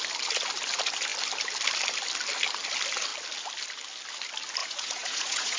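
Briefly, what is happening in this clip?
Running water trickling and splashing steadily.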